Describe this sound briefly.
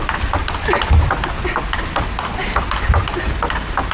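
Table tennis rally.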